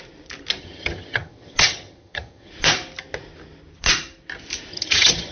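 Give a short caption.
Irregular metal clicks, taps and knocks of hand tools prying and pulling apart a small transformer's core and copper windings held in a vise.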